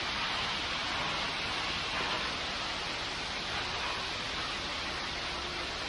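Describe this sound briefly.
Wet concrete sliding down a ready-mix truck's chute and spreading onto the slab, a steady rushing over the low pulsing hum of the truck running.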